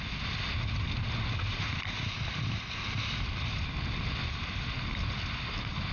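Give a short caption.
Water rushing and slapping under a kiteboard planing fast across open water, with wind buffeting the board-mounted camera's microphone as a steady rumble and hiss. Sharp ticks of spray hit the camera.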